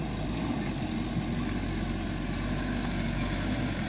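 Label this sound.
truck engine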